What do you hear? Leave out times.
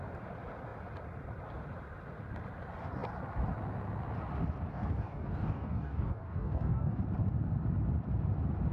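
Loud wind buffeting the microphone over the running noise of a moving vehicle.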